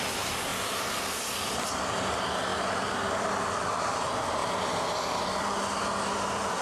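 Jet aircraft engines running steadily: a loud, even rushing noise with a faint low hum under it.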